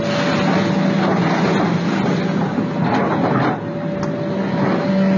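Muddy stream water rushing and churning as an excavator bucket dips into it, over the steady hum of the excavator's engine. Several sharp splashes come through, the loudest about three and a half seconds in.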